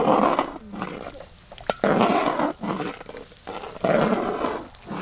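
A metal spatula scraping and stirring frying curry paste around a large iron wok. Three rough strokes come about two seconds apart.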